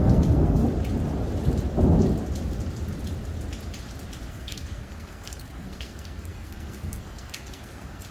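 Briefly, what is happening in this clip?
Thunderstorm.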